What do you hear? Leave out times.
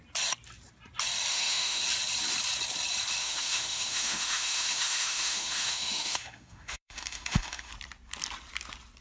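A short knock.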